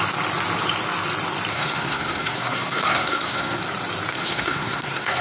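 Ground onion paste sizzling in a pot of hot oil, a steady frying hiss. A couple of short clicks come in the middle, and near the end the frying grows louder as a spoon stirs through it.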